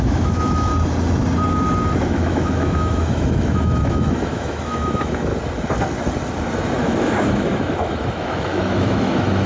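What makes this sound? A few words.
bulldozer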